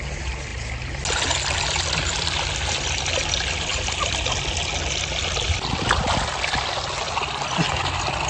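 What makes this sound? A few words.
stream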